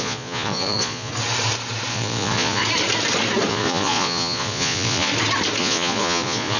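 A toggle switch automatic assembly machine running, its pneumatic cylinders and feed mechanisms clicking and clattering irregularly over a steady low hum. Three short high-pitched tones sound, about a second in, past the middle and near the end.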